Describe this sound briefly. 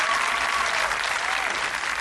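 Crowd applauding.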